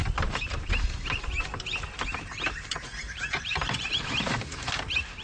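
Cables and plastic connectors being handled and fed down behind a car dashboard: a run of irregular plastic clicks, knocks and rattles with some rustling.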